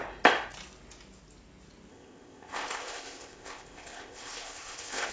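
Two sharp knocks, then a zipper-lock plastic bag crinkling and rustling as it is picked up and handled by hand.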